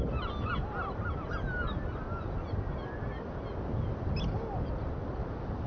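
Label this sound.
birds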